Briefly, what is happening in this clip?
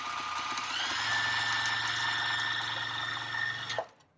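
Juki TL-2010Q straight-stitch sewing machine stitching stretchy fabric at a shortened stitch length.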